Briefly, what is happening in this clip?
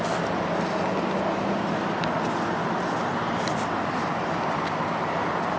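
Steady background noise, a low hum under a hiss, with a few faint ticks.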